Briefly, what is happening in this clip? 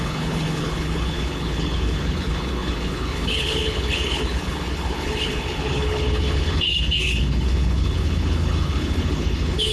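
Road traffic rumbling steadily.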